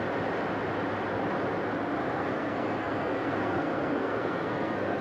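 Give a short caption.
A car driving at speed, heard from inside the cabin: steady road, tyre and wind noise with a low engine hum underneath.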